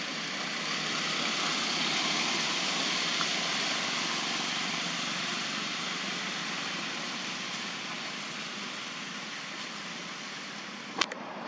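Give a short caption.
Steady outdoor background hiss with no distinct events.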